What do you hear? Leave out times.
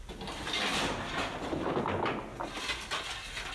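Coal being shovelled on a steam locomotive's footplate: a steel shovel scraping through coal and clanking on the metal floor.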